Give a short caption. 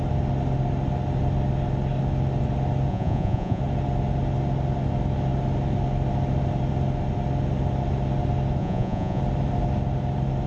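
Single-engine light aircraft's engine and propeller running steadily in cruise flight, heard from inside the cockpit: a constant muffled drone with a strong low hum.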